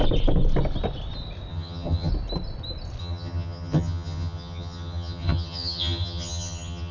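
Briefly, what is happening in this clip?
Wild forest birds singing, with fast trills repeated again and again.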